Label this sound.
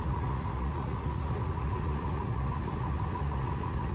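truck engine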